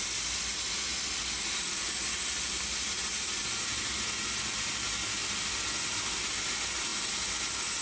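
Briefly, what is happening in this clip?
Vertical bandsaw resawing a hardwood board as it is fed through: a steady, loud run of high hiss over a low rumble.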